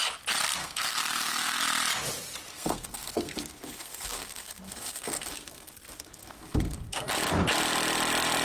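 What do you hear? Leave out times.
Power tools working 2x4 lumber: a long, steady run of a saw cutting.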